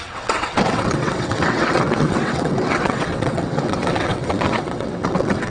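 Skateboard wheels rolling on concrete, with two sharp clacks of the board about half a second and half a second in, the second the louder.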